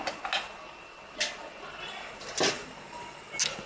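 About five separate sharp clicks and taps of metal being handled, the loudest a little past halfway, as a hand works the collet nut and cutter holder on a CNC router spindle.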